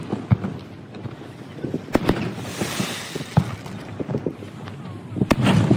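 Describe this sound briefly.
Fireworks display.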